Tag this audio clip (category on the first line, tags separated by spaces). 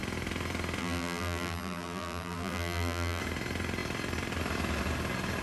Sound effects > Other mechanisms, engines, machines
jackhammer construction jack-hammer